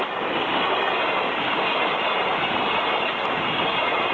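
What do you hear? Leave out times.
Freight train of container wagons passing close by at speed through a level crossing, a steady heavy rumble of wheels on rail.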